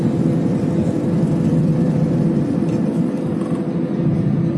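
Jet airliner engines at takeoff power heard from inside the cabin: a loud, steady drone with a low hum. The deepest rumble of the wheels on the runway drops away a little past halfway as the plane lifts off.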